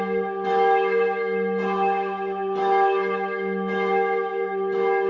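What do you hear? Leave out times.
Several large swinging bronze church bells of Bremen Cathedral ringing together. Their strokes follow one another quickly and evenly, and the ringing tones overlap.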